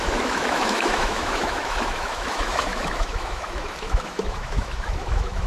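Steady rushing hiss of turbulent aqueduct water churning and swirling in boils below a concrete flow structure.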